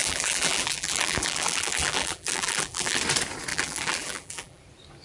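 Thin clear plastic parts bag crinkling and crackling as it is handled and opened, with the small rubber model tyres inside. It stops about four seconds in.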